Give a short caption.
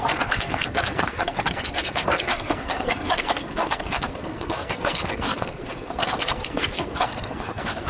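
Close-up eating sounds of a mouthful of spicy stir-fried noodles: slurping and chewing, with a rapid, uneven run of wet mouth clicks and smacks.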